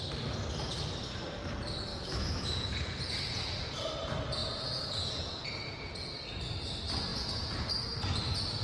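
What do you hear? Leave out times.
Live basketball game sound in a gym: the ball bouncing on the court, short knocks of play and players' voices calling out, carrying in the large hall.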